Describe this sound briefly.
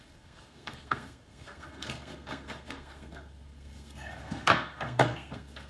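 Hard plastic air-intake ducting being handled and pressed into place in a Mercedes W212 E350's engine bay: scattered clicks and knocks.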